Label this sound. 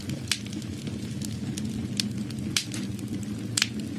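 clicks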